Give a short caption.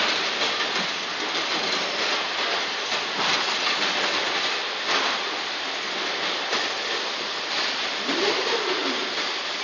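Steady mechanical running noise of a carton packaging line's powered roller conveyors, with faint scattered knocks.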